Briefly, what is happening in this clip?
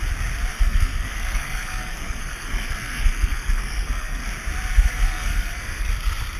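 Rushing wind noise on the microphone and the hiss of skis or a snowboard sliding fast over packed snow on a descent, with a few sharp knocks.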